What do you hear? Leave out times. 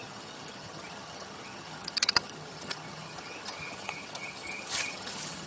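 A squeaky tennis ball squeaking in short, quick bursts as a puppy chews on it.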